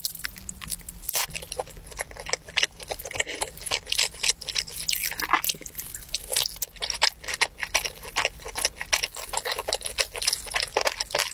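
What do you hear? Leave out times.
A person biting into and chewing saucy glazed grilled chicken: a dense, continuous run of small mouth clicks and smacks.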